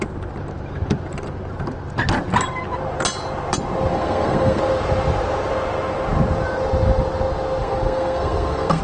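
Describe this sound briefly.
A delivery truck's engine runs with a steady hum.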